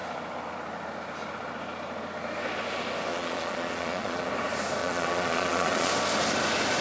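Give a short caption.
Oversize heavy-haulage trucks carrying mining dump trucks on multi-axle trailers passing close by on a highway: diesel truck engines with heavy tyre and trailer rumble.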